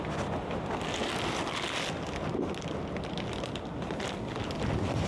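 Paper takeout bag rustling and crinkling as it is handled, with a few light knocks. It grows louder near the end.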